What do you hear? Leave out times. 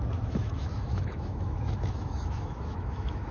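Street traffic rumble, steady and low.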